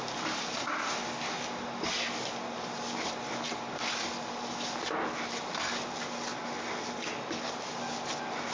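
Hands kneading meat-pie pastry dough on a bamboo cutting board: irregular soft thumps and knocks as the dough is pressed and the board shifts, the loudest about a second in and twice around five to six seconds in. A steady low hum runs underneath.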